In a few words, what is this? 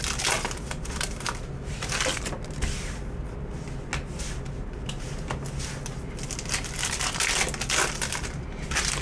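foil wrapper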